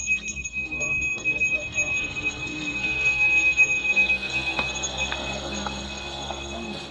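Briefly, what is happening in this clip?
Small brass ceremonial handbell (genta) rung continuously with rapid strokes, a steady high ring that carries through. It is the bell rung during Balinese temple prayers, with voices underneath.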